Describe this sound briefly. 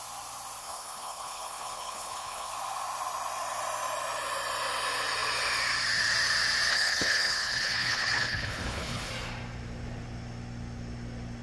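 Haas EC-630 horizontal machining center's pallet changer cycling over a steady hiss.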